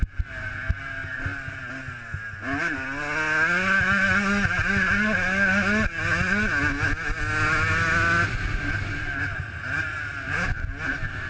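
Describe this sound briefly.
Motocross dirt bike engine under hard riding, recorded from the rider's helmet. The revs climb and fall again and again as the rider works the throttle and shifts through the gears, with a few brief drops in throttle.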